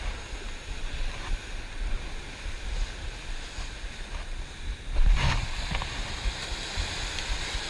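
Ocean surf washing against rocks, with wind rumbling on the microphone; a louder, brief rush of noise comes about five seconds in.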